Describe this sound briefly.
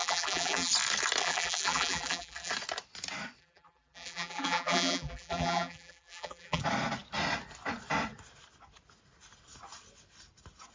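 A foil Pokémon booster pack wrapper being torn open by hand.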